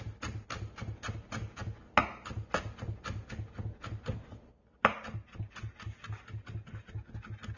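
Chef's knife rapidly fine-chopping scotch bonnet pepper on a plastic cutting board: quick, even knife strikes about five a second, with a short pause a little past halfway before the chopping resumes.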